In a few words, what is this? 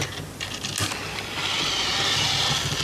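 toy robot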